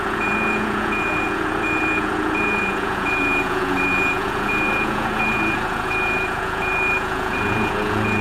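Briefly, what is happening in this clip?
Manitou Maniscopic telehandler's reversing alarm beeping at a steady, even rate as the machine backs up, with its diesel engine running underneath, the engine note shifting a few times as it manoeuvres.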